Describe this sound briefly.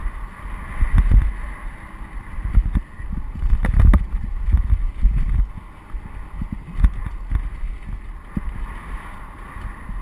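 Mountain bike rolling fast down a rocky dirt trail: tyre noise on the gravel with constant rattle and irregular knocks and thumps as the wheels hit rocks and bumps, a few sharp hard hits among them, with wind rumbling on the microphone.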